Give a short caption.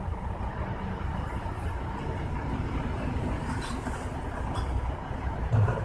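1980s rear-loader garbage truck's engine idling steadily, with clattering and knocks from the hopper as trash is loaded, and one loud thump late on.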